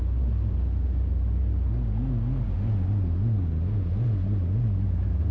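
Personal watercraft engines running at low speed close by, a steady low hum whose pitch wavers up and down rapidly, over the rush of the wake.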